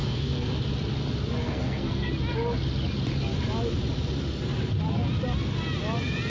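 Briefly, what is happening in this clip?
Steady low outdoor rumble with faint, scattered voices and short chirps over it.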